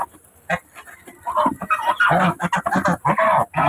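A flock of domestic geese feeding at a tub of grain, giving short honks and calls that come thicker and louder from about one and a half seconds in, after a few short clicks in the first second.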